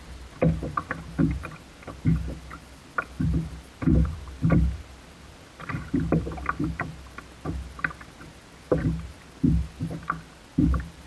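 Small waves slapping and knocking against a plastic kayak hull in choppy water, in irregular hits about one or two a second.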